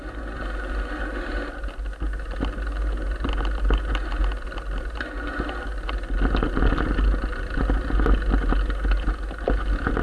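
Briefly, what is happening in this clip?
Mountain bike ridden over a dirt trail, heard through a moving camera's microphone: steady wind rumble and tyre-and-frame rattle, with occasional sharp knocks as the bike hits bumps.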